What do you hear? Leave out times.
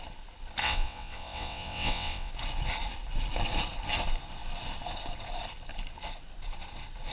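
Small fishing boat rocking at rest on the water: water sloshing against the hull.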